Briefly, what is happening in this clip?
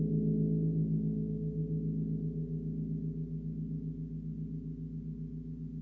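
Large gong tuned to G#1 (51.91 Hz), struck softly with a felt mallet near its centre.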